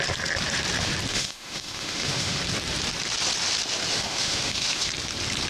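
Small campfire of sticks and birch bark crackling, a steady hiss dotted with many small pops, the flames still burning down toward coals.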